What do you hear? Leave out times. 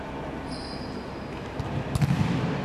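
Indoor volleyball play in a big echoing hall: sharp ball strikes, sneakers squeaking on the court and players shouting.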